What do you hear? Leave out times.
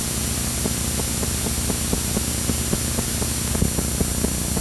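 Steady low electrical hum and hiss from blank videotape playback.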